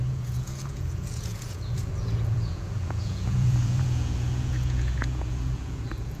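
Low, steady rumble of a motor vehicle engine running, with a few faint clicks and taps.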